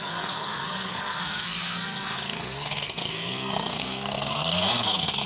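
Two-stroke KTM dirt bike engine revving, its pitch wavering up and down, with a sharp drop and rise in revs about four seconds in.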